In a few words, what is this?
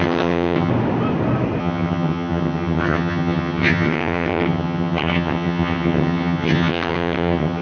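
baseball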